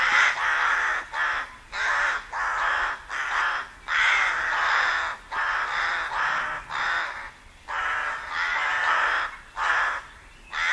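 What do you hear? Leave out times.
Many rooks cawing together, harsh calls overlapping without pause.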